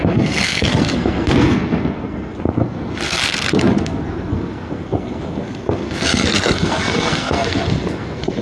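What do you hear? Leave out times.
Fireworks and firecrackers going off along the street: a dense run of sharp bangs and crackling pops.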